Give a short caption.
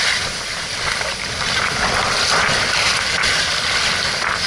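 Wind buffeting the microphone over water splashing and rushing along the hull of a small wooden sailing yacht under way in choppy water.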